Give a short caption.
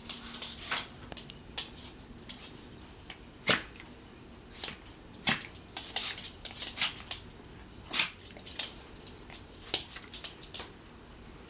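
A Pomeranian and a long-haired cat play-fighting on a hardwood floor: scattered sharp clicks and taps of claws and paws scrabbling on the wood, coming in quick irregular clusters.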